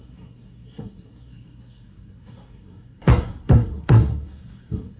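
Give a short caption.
Palm slapping down along a new window weatherstrip molding on a car door to seat it onto the door.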